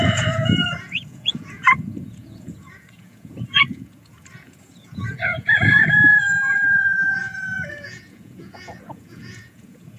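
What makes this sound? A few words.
rooster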